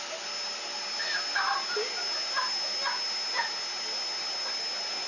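Canister vacuum cleaner running steadily, with the floor head taken off the wand: a constant hiss of suction and a high whine. A dog snapping at the open wand makes several short, high noises between about a half and three and a half seconds in.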